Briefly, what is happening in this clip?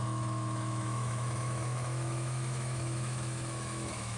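Pickup truck engine at high revs under heavy load, pulling a weight-transfer sled down a pulling track.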